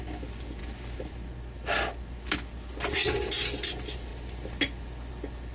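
A steady low hum with a handful of short rustling, breath-like noises clustered between about one and a half and four and a half seconds in.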